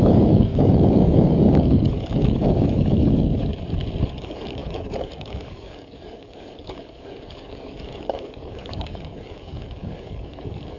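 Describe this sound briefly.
Mountain bike riding over a rough dirt road, with tyre rumble and rattling.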